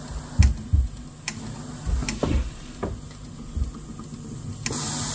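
Yamaha KX-380 cassette deck running a tape with steady hiss and a low hum, while a front-panel knob is turned with several small clicks and soft thumps. About four and a half seconds in, the high hiss comes back suddenly, louder and steady.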